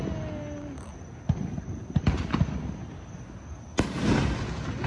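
Consumer fireworks going off across the neighbourhood: several sharp bangs in the first few seconds, then the loudest report about four seconds in as an aerial shell bursts.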